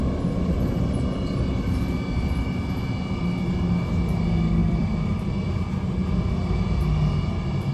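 Inside a moving city bus: steady engine and road rumble, easing slightly near the end.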